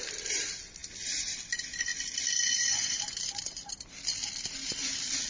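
Dry mixed pigeon seed (wheat, maize, sunflower seeds) rattling and pattering as it is poured into a terracotta dish: a dense run of tiny clicks and hiss.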